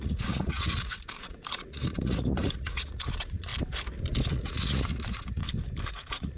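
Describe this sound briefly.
A metal spoon stirring swimming crabs and chopped vegetables in a cooking pot, with many quick clicks and scrapes of the spoon against the shells and the pot. Wind rumbles on the microphone underneath.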